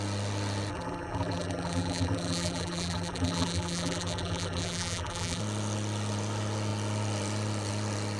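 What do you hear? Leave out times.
Oliver farm tractor's engine running hard at steady high revs as it pulls a weight-transfer sled.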